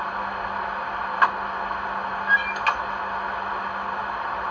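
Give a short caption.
DCC sound of a model Class 395 Javelin standing at the platform: a steady hum under a door-closing sequence.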